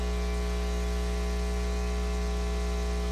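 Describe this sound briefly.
Steady electrical mains hum with a layer of hiss and static, unchanging throughout: a strong deep hum with fainter higher buzzing tones above it.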